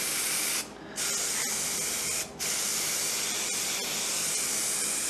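Aerosol can of 3M Super 77 spray adhesive hissing in three passes: a short spray, another of about a second and a half, then a longer one of about three seconds that stops near the end.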